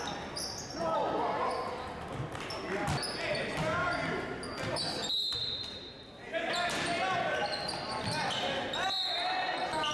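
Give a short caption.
Indoor basketball game: spectators' voices and shouts mixed with basketballs bouncing on a hardwood court, echoing around a gymnasium.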